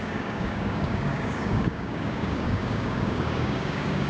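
Twin-engine turboprop military transport plane flying low at takeoff power: a steady, loud drone of engines and propellers, with a low hum under a broad rushing noise.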